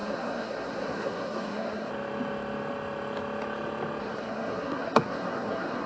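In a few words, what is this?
laptop fan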